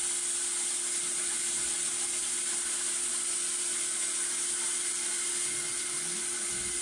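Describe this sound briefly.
Vacuum motor of a mattress-cleaning machine running steadily, sucking air through its hose and upholstery tool as the tool is drawn across the mattress, a high hiss over a steady hum.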